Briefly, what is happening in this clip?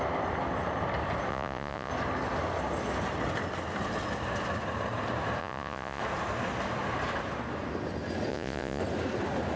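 A tram passing close by on street track, its steel wheels running and clattering on the rails.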